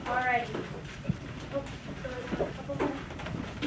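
A quiet classroom with a brief high-pitched child's voice near the start, then faint scattered voices and small knocks from students at their desks.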